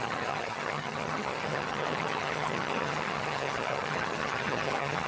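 Waterfall rushing steadily: an even hiss of falling water.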